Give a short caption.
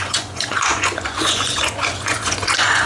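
Close-up eating sounds: crispy, thin-battered fried chicken wings crunching and being chewed, with chopsticks clicking against dishes, as a run of many short sharp crackles and clicks.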